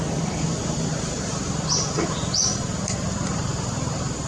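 Outdoor forest background with a steady low hum, broken by two short, high chirps about two seconds in and a single sharp click a second later.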